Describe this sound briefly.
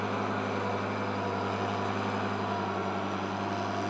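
Diesel engines of heavy farm machinery working a field: first a more distant engine with a hazy, wind-like rumble.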